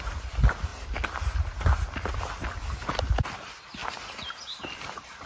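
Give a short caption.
Hiking footsteps on a dry dirt and rocky trail, an uneven run of soft crunches and scuffs.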